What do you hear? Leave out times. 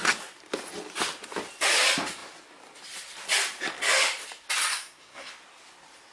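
Cardboard box, plastic bag and paper manual being handled: irregular rustling and scraping.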